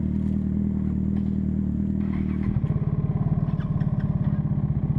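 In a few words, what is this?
motorcycle engine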